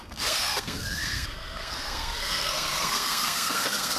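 Electric dirt bike's motor whining, its pitch rising and falling with the throttle, over a steady low rumble.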